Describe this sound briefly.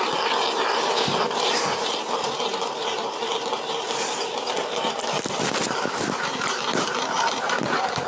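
Child's plastic sand-wheel toy working with a marble in it.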